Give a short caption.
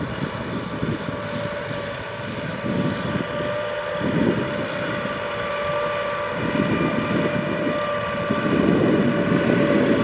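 Kubota M6040 tractor's diesel engine running under load while it pulls a trailer loaded with sacks of rice through a muddy field. The engine note is steady.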